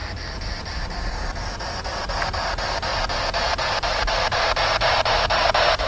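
Spirit box sweeping through radio frequencies: a steady hiss of static chopped by short breaks about five times a second, growing louder.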